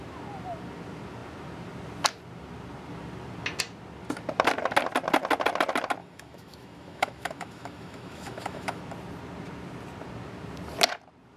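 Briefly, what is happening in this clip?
Metal-cased batteries clicking and clattering against each other and the wooden rails as a cell is pulled from the bottom of a gravity-fed battery dispenser and the stack above drops down.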